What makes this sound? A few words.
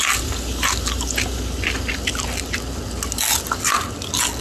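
ice in glass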